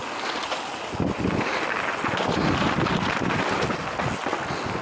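Mountain bike descending a dirt singletrack: tyres rolling over dirt and leaves, with frequent sharp knocks and rattles from the bike over bumps.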